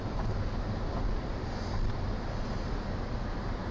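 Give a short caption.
Steady road and engine noise heard inside a vehicle's cabin while cruising at motorway speed, with a heavy low rumble.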